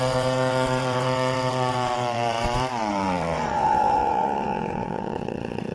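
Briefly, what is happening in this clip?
Chainsaw running at full throttle, ripping lengthwise through a log to mill boards freehand.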